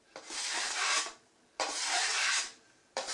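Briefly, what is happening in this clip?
Cedar shiplap board being hand-sanded with sandpaper on a block, trimming its edge to fit a scribed line.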